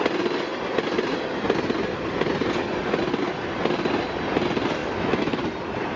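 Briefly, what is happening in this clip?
A level-crossing warning bell rings steadily, signalling an approaching train.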